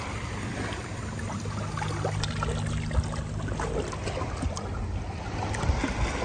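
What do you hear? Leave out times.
Shallow seawater lapping and sloshing softly, rising and falling in slow swells, with a steady low hum underneath.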